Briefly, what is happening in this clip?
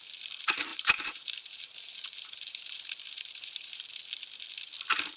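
Underwater sound through a camera housing.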